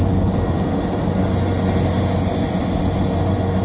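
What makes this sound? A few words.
combine harvester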